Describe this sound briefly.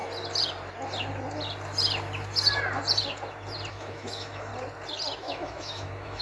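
Domestic chicks peeping constantly in many short, high, falling cheeps, with hens clucking low now and then among them.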